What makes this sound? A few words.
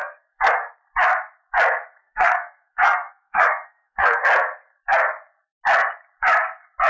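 dog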